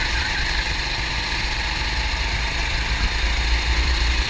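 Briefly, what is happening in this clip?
Racing kart engine running hard, heard from a camera mounted on the kart, its note swelling and easing several times as the kart speeds up and slows through the corners over a steady low rumble.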